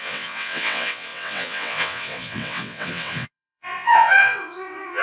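A dog rolling in wet mud, with steady sloshing and many small splashes. It cuts off suddenly about three and a half seconds in, and after a moment's silence a dog whimpers and yelps in high, wavering cries.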